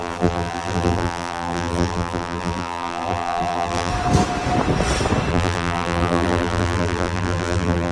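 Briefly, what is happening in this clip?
Hong Kong double-decker electric tram running along its tracks.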